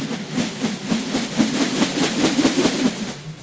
Rope spin L4
spinning larger rope, medium duration